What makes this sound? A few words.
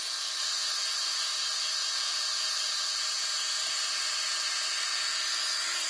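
milling machine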